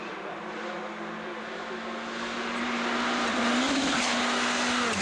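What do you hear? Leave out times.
Mitsubishi Lancer WRC rally car with its 2.0-litre turbocharged four-cylinder engine at speed on gravel. The engine holds a steady high note and grows louder as the car approaches.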